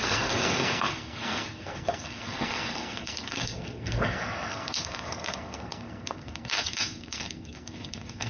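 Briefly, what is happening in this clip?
Thin plastic card sleeves and wrapping crinkling and crackling while being handled, with sharp ticks.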